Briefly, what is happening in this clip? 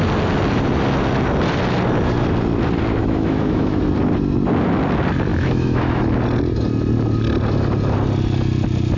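125cc dirt bike's single-cylinder engine running at high revs near its 74 km/h top speed.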